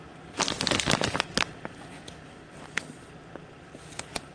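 Clear plastic sleeves crinkling as artist trading cards are pulled out and handled: a dense rustle for about a second, starting half a second in, then a few scattered crackles.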